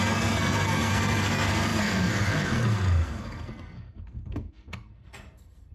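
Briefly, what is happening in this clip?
Kenwood stand mixer running at high speed, its whisk beating eggs and sugar into a foam: a loud, steady motor hum.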